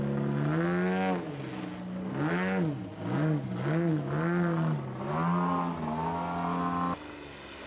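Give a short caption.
AJ Laser radio-control aerobatic model plane's engine and propeller running through manoeuvres, the pitch swooping up and down again and again as the throttle and the plane's passes change.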